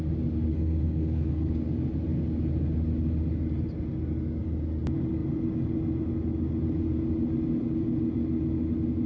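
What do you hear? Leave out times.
Cabin noise inside a Boeing 737 MAX in flight: the steady rumble of its CFM LEAP-1B engines and the airflow, with a low hum of a few steady tones throughout.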